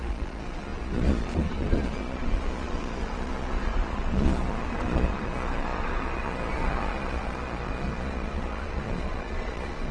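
Hong Kong double-decker electric tram running along its rails: a steady rumble of wheels on track, with a few knocks about one, four and five seconds in.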